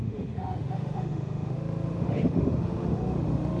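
Motorcycle engine running steadily at an even pace, heard from on or beside the bike, with brief voices over it.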